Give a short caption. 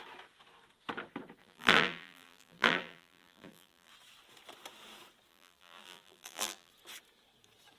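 Wooden planks being handled and laid on a metal-framed table.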